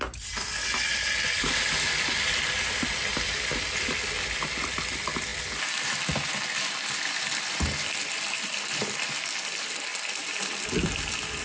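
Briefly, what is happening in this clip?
Spicy marinated seafood in red sauce sizzling in an oiled frying pan, with a loud, steady hiss and a few sharp knocks of utensils against the pan.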